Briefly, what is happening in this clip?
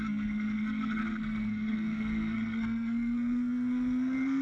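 Sportbike engine at race pace, heard onboard.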